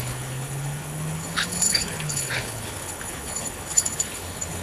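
A Greater Swiss Mountain Dog and a Bernese Mountain Dog puppy playing tug with a rope toy, with a few light jingles from about one and a half seconds in and again near four seconds. Under it, a low hum climbs slowly in pitch and fades out about halfway through.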